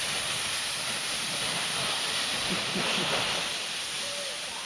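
Aluminum canoe hull sliding over snow: a steady hiss that swells a little midway, with faint voices of the riders.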